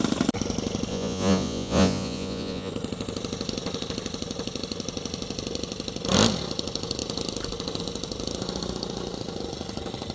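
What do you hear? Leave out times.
Glow-fuel nitro engine of a Gee Bee RC plane buzzing in flight.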